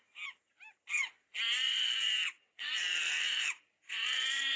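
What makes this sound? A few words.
primate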